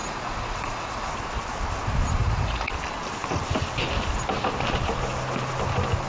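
Mostly quiet, with faint low knocks and rumbles and one sharp click about three seconds in.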